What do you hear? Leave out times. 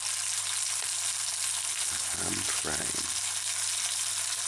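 Ham slices frying in cooking oil in a small stainless steel pot over medium-low heat: a steady sizzle with a few faint pops of spattering oil.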